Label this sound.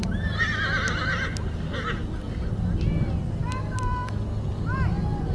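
horse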